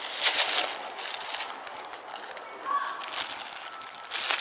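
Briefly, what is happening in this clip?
Thin clear plastic bags worn as gloves crinkling in irregular bursts as the hands handle a small metal part and a pair of pliers.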